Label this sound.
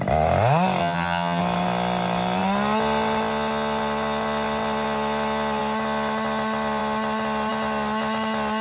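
chainsaw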